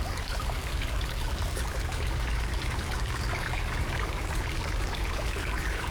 Rohrbruchpark, Marzahn, Berlin - river Wuhle water flow
water flow, finally audible at this point. the river has collected quite some water during its first kilometers, but also some dirt, since it is used as wastewater disposal for the surrounding areas.
/SD702, DPA4060)
Berlin, Germany, 23 May